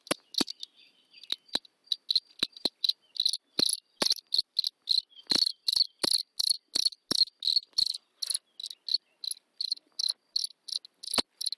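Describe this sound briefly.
European field cricket (Gryllus campestris) calling from its burrow entrance.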